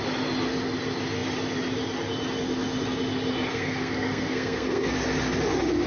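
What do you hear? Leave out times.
Steady room noise with a low, even hum.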